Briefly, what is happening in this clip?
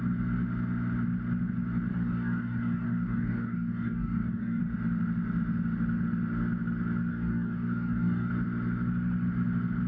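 KTM 125 Duke's single-cylinder four-stroke engine running at a steady cruising speed under wind and road noise. The engine note stays level throughout, with no revving or gear changes.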